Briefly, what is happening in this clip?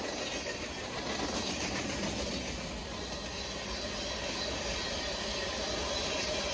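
Freight train's covered hopper cars rolling past, wheels clacking over the rail joints.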